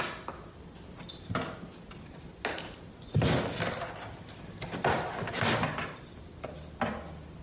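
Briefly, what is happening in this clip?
A cat pawing at and pushing into a cardboard box, going after a toy poking out of it: irregular knocks, thumps and scrapes on the cardboard.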